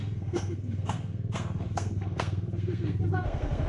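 A small engine idling steadily, with five or six sharp knocks over the first two and a half seconds. Near the end the sound changes to a motorcycle riding, its engine a lower, rougher rumble.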